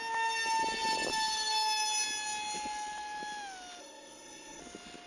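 A homemade RC model jet's motor whines steadily in flight. About three and a half seconds in its pitch glides down and it gets quieter. A few brief knocks come about a second in.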